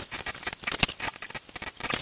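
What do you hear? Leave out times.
Small plastic parts of a hydraulic cyber-hand model kit being handled and fitted together on a desk: irregular light clicks, taps and rustles.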